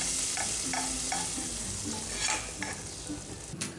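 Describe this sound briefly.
Soup in a stainless steel pot being stirred as it simmers.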